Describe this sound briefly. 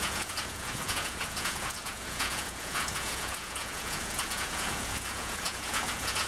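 Hail mixed with rain pelting wet asphalt: a dense, steady patter of many small, hard impacts over the hiss of the downpour.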